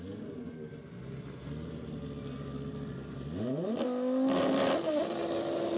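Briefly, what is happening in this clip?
Fiat Marea's turbocharged five-cylinder engine revved over and over, the pitch climbing and dropping with each blip.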